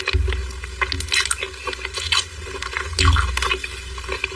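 Close-miked mouth sounds of eating soft mousse cake: wet squishing and lip smacks in an irregular run of short clicks, with a louder squish a little over three seconds in.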